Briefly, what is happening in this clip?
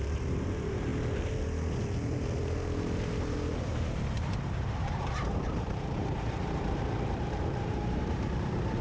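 Onboard sound of a Sodi RT8 rental kart's four-stroke engine running hard.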